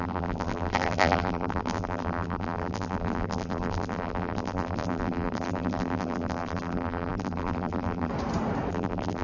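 Fingers typing on a laptop keyboard: quick, irregular key clicks over a steady low background rumble, with a brief louder noise about one and a half seconds in.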